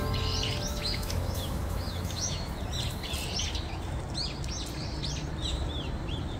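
Birds calling repeatedly in short, arching chirps, faint over a quiet background, with a few knocks near the end.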